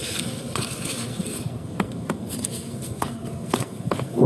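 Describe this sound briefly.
A hatchet knocking into and splitting a piece of firewood into kindling: sharp irregular knocks of steel and wood on wood.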